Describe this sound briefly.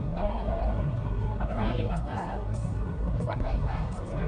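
Steady low rumble of a car's engine and tyres heard from inside the cabin while it is driven.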